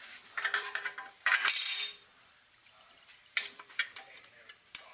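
Steel clutch plates of a 6R80 automatic transmission's low/reverse clutch pack clinking against each other and the aluminium case as they are handled and set into place. A cluster of sharp metal clinks with a brief ringing early on, then a few scattered clicks later.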